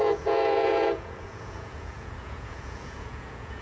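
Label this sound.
train horn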